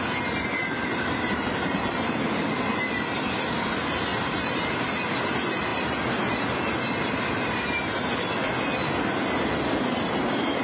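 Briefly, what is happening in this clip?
Intermodal freight train cars rolling steadily past, a continuous rumble and rush of steel wheels on rail, with faint thin wheel squeals at times.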